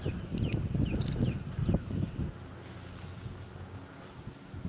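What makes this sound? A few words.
fish handling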